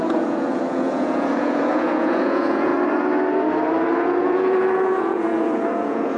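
Several racing motorcycle engines accelerating hard together, their overlapping pitches rising steadily.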